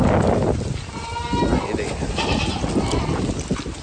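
A Sojat goat bleating once, a short wavering call about a second in, after a burst of loud noise at the start.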